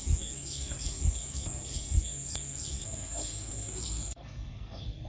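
Outdoor insect ambience: a steady high-pitched drone with short chirps repeating about twice a second, and a few low thumps. It cuts off abruptly about four seconds in, leaving a quieter background.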